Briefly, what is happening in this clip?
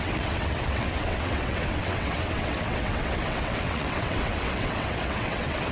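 Water from a small rockwork fountain cascade pouring steadily into a pool: an even, unbroken rush of falling water.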